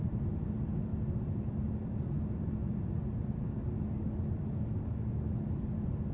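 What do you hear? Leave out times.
Steady low rushing noise of airflow and engines inside the cabin of a Boeing 787-9 airliner descending on approach with flaps extended, with an even hum running under it.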